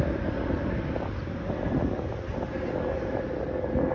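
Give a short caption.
Wind buffeting the microphone, with a steady distant engine hum underneath.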